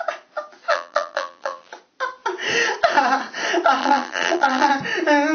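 A young man crying: short, choppy sobs for about two seconds, then a drawn-out wail whose pitch wavers up and down.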